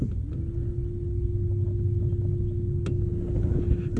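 A small motor humming steadily at one even pitch, coming in about half a second in and holding on, over a low rumble, with a sharp click about three seconds in and a few more near the end.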